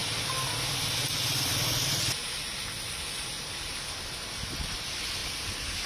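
Heavy rain on a wet road with car traffic: a steady hiss of rain and tyre spray, with a low engine hum that builds for about three seconds and then cuts off abruptly. The hiss loses its upper range suddenly near the end.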